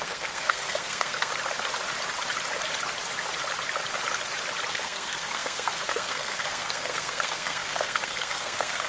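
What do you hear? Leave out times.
A small, shallow stream babbling over rocks: a steady rush of flowing water, with many small splashes and trickles spattering through it.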